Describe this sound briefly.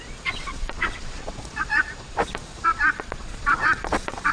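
Helmeted guineafowl calling.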